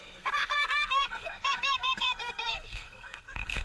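High-pitched laughter in quick repeated bursts, two bouts of about a second each, followed near the end by a brief low rumble.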